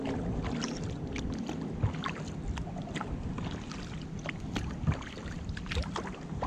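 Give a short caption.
Kayak being paddled on a calm river: the paddle dips and water drips and laps against the hull, with many small irregular ticks and splashes over a steady watery hiss.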